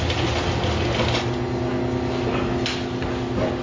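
Room noise with a low rumble and a steady electric hum that comes in about half a second in, broken by a couple of short, sharp clicks, one about two and a half seconds in.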